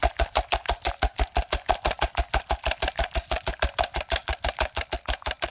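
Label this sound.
clicking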